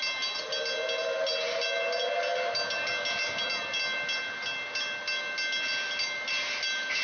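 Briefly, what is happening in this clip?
Level crossing bells ringing in a fast, even rhythm.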